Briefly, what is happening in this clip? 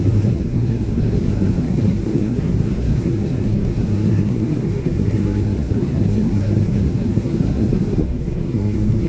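Steady cabin noise inside a Boeing 777-300ER airliner on descent: a low roar from its GE90 engines mixed with the rush of air along the fuselage, with a few steady low hums.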